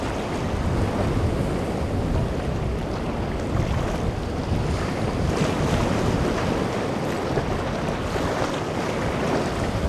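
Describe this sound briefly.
Surf washing against the rocks of a jetty, with wind rushing on the microphone.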